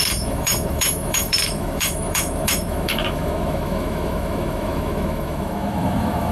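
A hand hammer striking red-hot steel on the anvil while shaping a scissor finger ring: about ten quick, ringing metal-on-metal blows, roughly three a second. They stop a little over two and a half seconds in, leaving a steady low hum.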